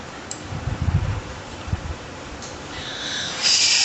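A faint scissor snip and a few soft handling bumps, then near the end a schnauzer shaking its head. The shake is a rising rustle of ears and coat and is the loudest sound.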